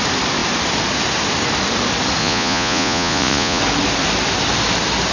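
Several vertical fountain jets splashing steadily into a shallow pool.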